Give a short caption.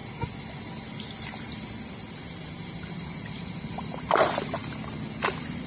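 Crickets and other night insects chirring steadily, with a thinner, higher trill from another insect coming and going.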